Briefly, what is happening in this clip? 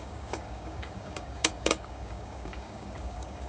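Small clicks and scrapes of a tester screwdriver turning the terminal screws of a Dixell XR06CX refrigeration controller, over a steady low hum.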